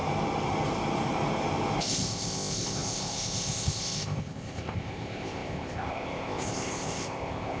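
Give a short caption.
Kitchen towel roll bundle packaging machine running.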